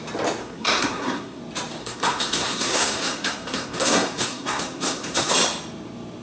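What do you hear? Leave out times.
Kitchen utensil noise.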